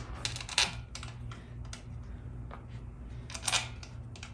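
Light clicks and taps from a hand working at a Dodge 48RE transmission's front pump as it sits in the case: a few sharp clicks about half a second in, scattered small ticks, then a short cluster of clicks about three and a half seconds in.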